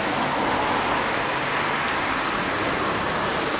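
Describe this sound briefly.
A vehicle passing on the road.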